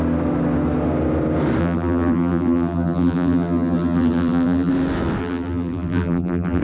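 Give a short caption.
Dirt-bike engines revving hard together on a motocross starting line.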